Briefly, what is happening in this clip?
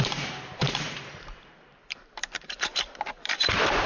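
Rapid competition gunfire: dozens of pistol shots in quick pairs and strings, with short pauses.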